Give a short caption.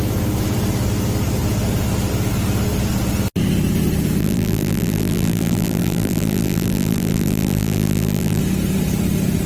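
Single-engine seaplane's piston engine and propeller droning steadily in cruise flight, heard inside the cabin.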